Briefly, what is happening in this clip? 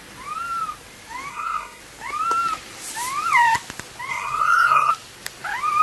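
Newborn Cardigan Welsh Corgi puppy crying.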